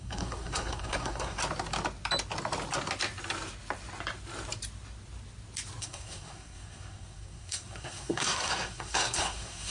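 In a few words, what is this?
sewing machine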